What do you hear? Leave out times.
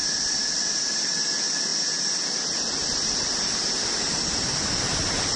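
Rushing whitewater of a flooded river heard from a kayak running rapids.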